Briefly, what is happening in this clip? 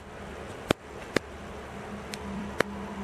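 Camera command dials clicking through their detents one step at a time as the shutter speed and ISO are changed.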